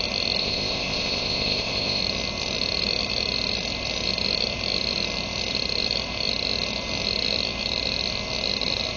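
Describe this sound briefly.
Seagate ST9144A 2.5-inch hard drive (1992, three platters) running the hdmotion seek test: steady spindle whine under the rapid chatter of the heads seeking across the platters, rising and falling in a regular sweeping pattern.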